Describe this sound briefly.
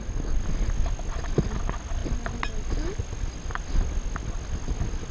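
Footsteps of several hikers on a dry dirt and grass trail, with brush rustling as they push through and a couple of sharp clicks.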